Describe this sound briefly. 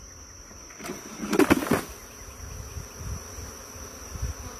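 Honeybees buzzing around an open hive, over a low rumble.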